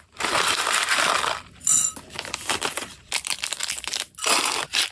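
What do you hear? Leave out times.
Close-up packing sounds: dried hamster food rattling out of a glass cup into a plastic bag, crinkling plastic, and small cardboard boxes being handled and set down in a gift box. The sounds come as a string of short handling noises with brief pauses between them.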